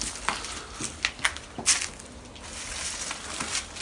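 A few scattered light clicks and taps, the sharpest about one and a half seconds in, over a low steady rumble.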